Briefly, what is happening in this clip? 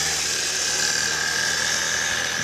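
Go-kart engine running.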